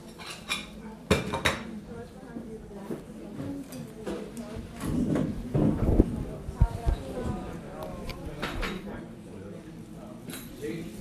caffè bar, luino
Kaffeebar, Markt am Mittwoch, typische Italianità, Espresso